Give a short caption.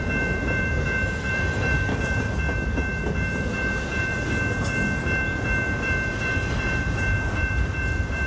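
Intermodal freight train's container well cars rolling past at speed over a road crossing, a steady rolling noise of wheels on rail. A crossing warning bell rings steadily over it.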